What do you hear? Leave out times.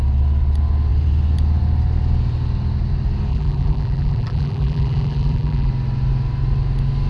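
A car's engine and tyre noise heard from inside the cabin while driving, a steady low rumble.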